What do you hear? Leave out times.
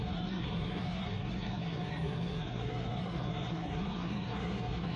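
Wood-Mizer portable bandsaw mill's engine running steadily while the band blade saws lengthwise through a log.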